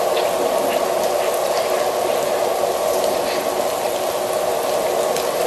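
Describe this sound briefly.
Steady hiss of heavy rain, with scattered drop ticks over the top.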